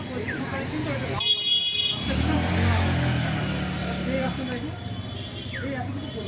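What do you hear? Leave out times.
Street traffic: a motorcycle engine running past with a low rumble.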